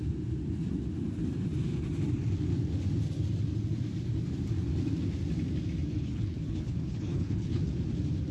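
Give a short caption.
CRRC light-rail tram going by: a loud low rumble of wheels and traction motors that builds.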